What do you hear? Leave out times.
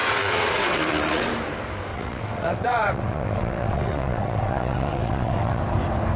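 Drag racing car engines.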